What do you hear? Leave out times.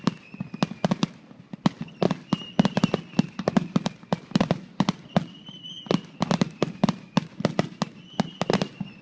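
Aerial fireworks display.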